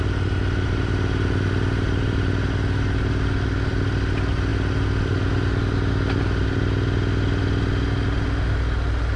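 Twin-cylinder motorcycle engine running steadily at an easy cruise, heard from the rider's seat, with a strong low rumble of road and wind noise.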